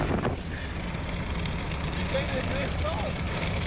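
Wind buffeting and road rumble through the open window of a moving car, heavy and steady, with a faint voice briefly in the middle.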